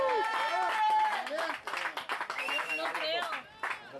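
Spectators shouting and cheering, with one long held shout early on and scattered claps, urging on a player running in for a try.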